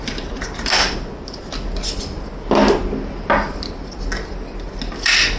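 Magnetic adapter of an iCafilas travel espresso maker being pulled off and snapped back onto the body: three sharp plastic clicks with light handling rattles between them.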